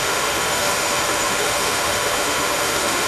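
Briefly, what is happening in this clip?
16mm film projector running: a steady whir of motor and mechanism, with several fixed tones over an even hiss.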